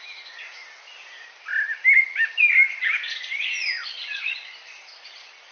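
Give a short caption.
Birds chirping and calling in several bouts of quick, high chirps, with quieter gaps between the bouts.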